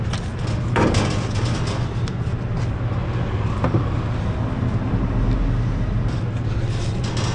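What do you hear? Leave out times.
Metal stove shell and aluminum bracket parts being handled and fitted by hand: scattered knocks, clanks and scraping rubs over a steady low hum.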